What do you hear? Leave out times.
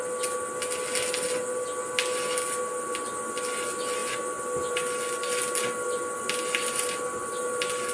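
Electric arc welding: the arc crackles and sizzles irregularly and without a break as a steel railing post is welded, over a steady hum of a few fixed tones.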